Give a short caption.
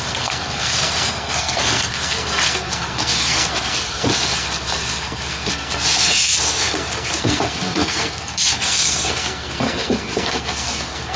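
Polystyrene foam packing blocks and plastic-wrapped parts rubbing and scraping against a cardboard box as they are lifted out, in irregular scratchy bursts.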